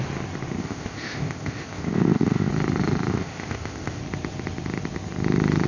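Tabby cat purring as it is stroked, a low, fine, even pulse that swells louder about every three seconds, once near the start, once about one and a half seconds in and again near the end.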